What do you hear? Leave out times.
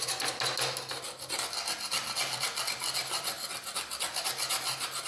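A metal scraper blade scraping flaking surface rust off a rusted steel knife blade.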